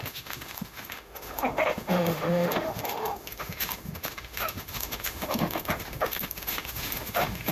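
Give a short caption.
A flock of hens clucking and calling steadily while they eat, over many short sharp clicks of beaks pecking at a plastic feeder.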